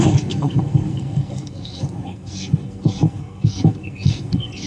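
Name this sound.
fly line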